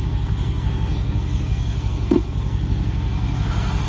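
Steady low vehicle rumble, with one short brief sound about two seconds in.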